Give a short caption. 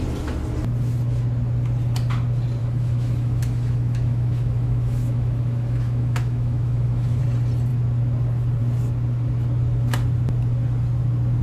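Steady low machine hum in a bread-making kitchen.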